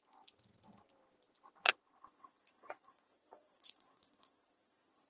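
Small precision screwdriver turning tiny screws into a CNC aluminium case, with faint scrapes and small metal clicks and one sharper click about one and a half seconds in.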